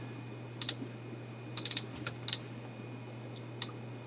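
Typing on a computer keyboard: scattered single keystrokes with a quick run of presses about two seconds in.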